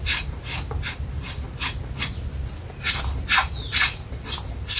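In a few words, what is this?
knife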